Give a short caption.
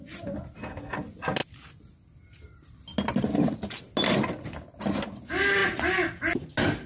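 Steel spanners and rotavator parts clinking and clattering as they are handled.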